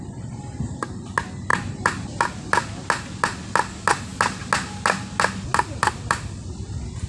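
Hammer knocking on a bamboo frame: about seventeen even strikes at roughly three a second, starting about a second in and stopping well before the end.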